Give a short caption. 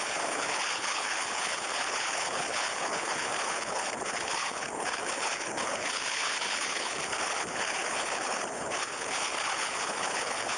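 Steady rushing wind noise on the microphone of a camera carried aboard an FPV Raptor foam RC plane in flight, with its electric motor and propeller blended into the hiss.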